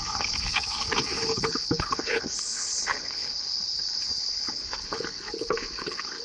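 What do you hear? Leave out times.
Steady high-pitched insect drone that swells several times, over scattered steps of water buffaloes walking on a dirt path.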